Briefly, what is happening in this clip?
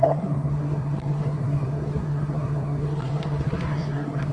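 Steady low hum inside a car's cabin.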